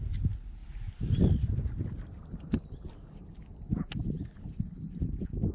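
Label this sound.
fish splashing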